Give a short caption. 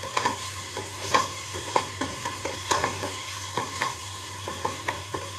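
Chopped onion and garlic sautéing in hot oil in a stainless steel pot, sizzling steadily while a slotted plastic spatula stirs them, clicking and scraping against the pot many times and irregularly.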